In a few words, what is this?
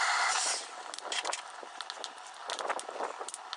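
heat gun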